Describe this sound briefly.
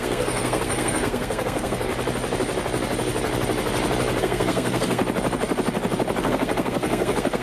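Quadcopter drone's motors and propellers buzzing steadily, heard from the drone's own camera, with a thin high whine over the hum and small swells in loudness as it manoeuvres.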